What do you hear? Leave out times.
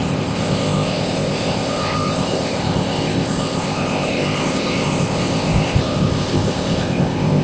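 220-model EPE foam sheet extrusion machine running: a steady mechanical drone with a faint steady whine over it.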